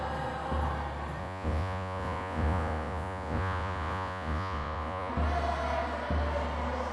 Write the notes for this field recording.
Extremely loud shoutings from scouts, at the end of a very big race called K8strax.